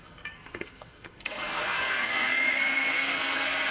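Electric hand mixer switched on about one and a half seconds in, beating cake batter in a bowl. Its motor whine rises as it spins up, then runs loud and steady.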